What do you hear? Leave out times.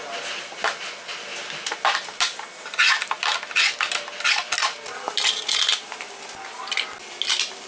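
Repeated clinks and knocks as prismatic LiFePO4 battery cells and metal parts are handled and set into a steel frame. Faint steady tones are held in the background.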